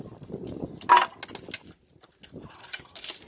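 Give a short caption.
Irregular knocking, scraping and rustling of firewood and a metal rack being handled at the mouth of a fire-brick wood-fired oven, with a few sharp clicks.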